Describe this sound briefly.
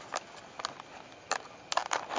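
Clear plastic blister packaging crinkling and crackling as hands peel and pry it away from its cardboard backing card, in irregular clicks and crackles.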